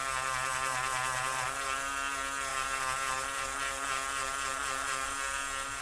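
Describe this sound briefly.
Small 12-volt handheld mini rotary drill running with a steady high-pitched buzz, its bit working a thin wooden popsicle stick.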